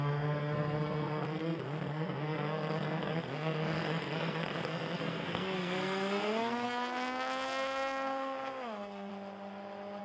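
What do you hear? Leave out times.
Drag-race car engine running.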